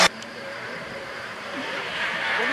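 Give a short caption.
Rally cars driven hard along a tarmac stage, engines revving up and dropping through gear changes as they pass.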